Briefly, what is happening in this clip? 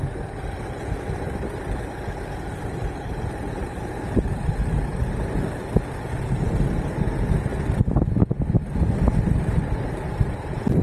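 Electric skateboard rolling along a road, with wind rumbling on the microphone.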